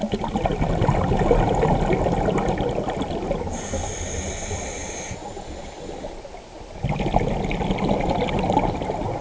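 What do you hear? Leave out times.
Scuba diver breathing through a regulator underwater.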